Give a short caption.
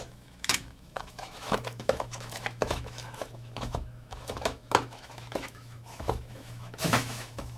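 Clear plastic shrink wrap being slit, torn and peeled off sealed trading-card boxes and crumpled in the hands: an irregular run of crinkling and sharp crackles.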